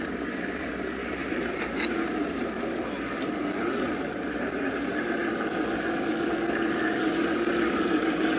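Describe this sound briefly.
Electric motors and gearboxes of several scale RC crawler trucks whining as they crawl over loose dirt, the pitch rising and falling with the throttle.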